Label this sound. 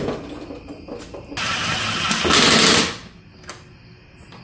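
impact wrench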